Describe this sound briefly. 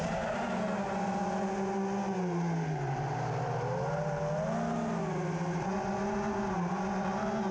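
Small drone's propellers buzzing steadily and loudly.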